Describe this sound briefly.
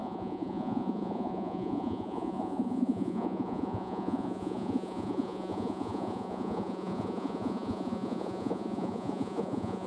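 Kintetsu Vista Car double-decker limited express train pulling into an underground station platform: a steady rumble of wheels and running gear echoing in the enclosed station.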